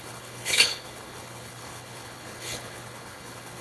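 Cleaning rod with a wire bore brush scraping through a Remington Versamax shotgun barrel: a sharp scrape about a second in and a fainter one near three seconds.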